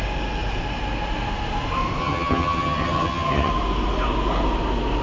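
Metro train running: a steady low rumble with a whine that steps up in pitch about one and a half seconds in and then slowly sinks.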